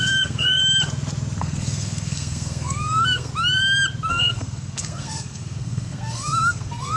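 A baby macaque screaming in distress while its mother holds it: a run of shrill calls, each rising and then held, coming in clusters of two or three. A steady low hum runs underneath.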